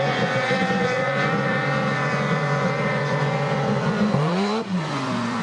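Snowmobile engine running at a steady pitch, then briefly revving up and dropping back about four seconds in.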